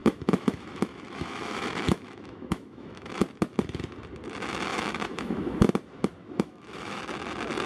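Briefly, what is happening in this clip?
Fireworks display: aerial shells bursting overhead, dozens of sharp bangs in quick succession, with several short spells of dense crackle.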